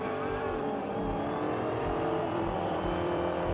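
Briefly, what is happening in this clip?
Dodge Challenger SRT's V8 held at high revs through a burnout, the rear tyres spinning in place.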